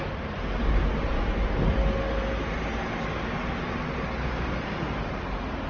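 Steady outdoor background rumble with a faint steady hum, swelling briefly about a half and one and a half seconds in.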